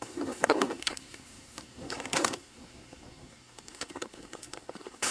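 Dry soil, leaves and plastic rustling and crackling in short bursts as hands work the ground around a plastic-bottle rat trap set in a burrow mouth. The crackling turns denser and louder about five seconds in.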